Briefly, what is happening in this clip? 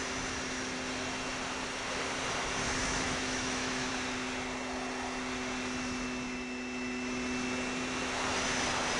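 ParkZone F4F Wildcat RC plane's electric motor and propeller running in flight, heard from a camera taped to the airframe: a steady drone with a thin high whine over heavy rushing air.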